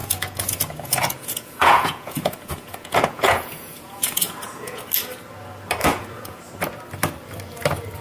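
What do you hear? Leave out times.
Screwdriver backing screws out of an R-Com Pro 20 incubator's plastic housing, with irregular sharp clicks and clatters of the tool, screws and plastic parts being handled.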